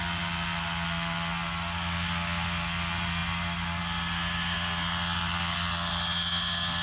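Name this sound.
motor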